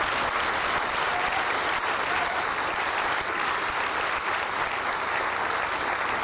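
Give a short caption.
Audience applauding, a steady clapping from a crowd.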